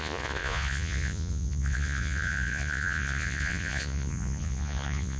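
Spinning reel being cranked steadily while reeling in a hooked catfish. A steady low hum runs underneath.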